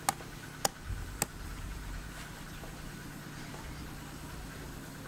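Cleaver chopping on a wooden cutting board: three sharp knocks about half a second apart near the start. A steady low hum runs underneath.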